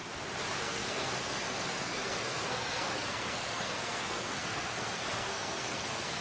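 Loud, steady rushing noise with no distinct events, with faint voices mixed in.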